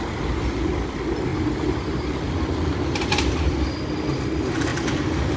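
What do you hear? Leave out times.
Tram passing close by over steady city street traffic, with a steady low hum and a few short knocks.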